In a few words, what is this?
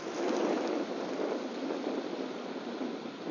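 wind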